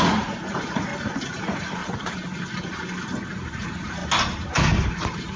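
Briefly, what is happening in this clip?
Aquarium water running and bubbling through its filter and pump, with a steady low hum. A few sharp knocks come through.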